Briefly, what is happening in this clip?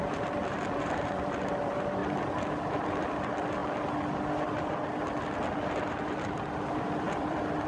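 Jet ski engine running steadily under way, a whining engine tone over a constant rushing noise.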